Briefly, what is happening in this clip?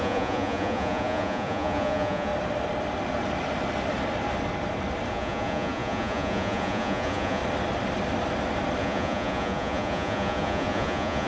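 Vactor 2110 combination sewer truck running under hydraulic load as its vacuum boom is moved from the control panel.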